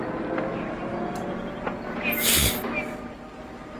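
Hissy soundtrack of an old black-and-white film playing back, with a short, sharp burst of noise about two and a half seconds in, the loudest moment.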